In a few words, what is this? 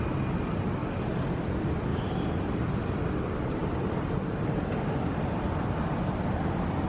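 traffic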